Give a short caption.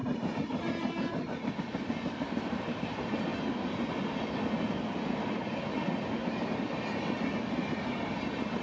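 Passenger express train passing close by at speed behind a WAP-7 electric locomotive, its coaches' wheels clattering steadily over the rail joints.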